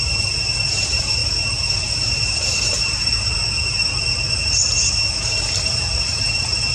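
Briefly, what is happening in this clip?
Forest insects drone steadily in one continuous high-pitched tone.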